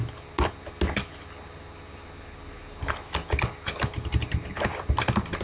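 Computer keyboard keystrokes: two sharp clicks about half a second apart near the start, a pause of about two seconds, then a run of quick, irregular keystrokes.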